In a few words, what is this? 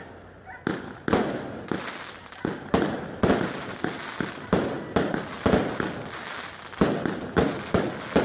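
fireworks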